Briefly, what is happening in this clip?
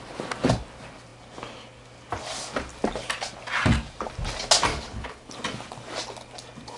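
Two dogs play-fighting on a padded dog bed: irregular scuffling and rustling of the bedding as they wrestle and mouth each other.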